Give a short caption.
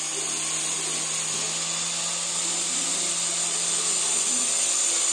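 Syma S107G mini coaxial RC helicopter in flight: the steady high whine of its small electric motors and spinning rotors, with a steady low hum underneath.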